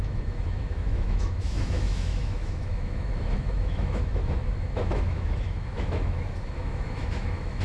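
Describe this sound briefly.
Hankai Tramway streetcar running along the track, heard from inside the car: a steady low rumble with irregular clacks of the wheels over rail joints.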